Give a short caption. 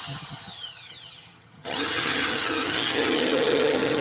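Corded electric drill boring a starter hole for a jigsaw blade through the top of a speaker cabinet, run in repeated bursts. Each burst starts suddenly and ends in a falling whine as the motor spins down.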